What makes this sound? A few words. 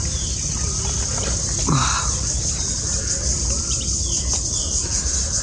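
insects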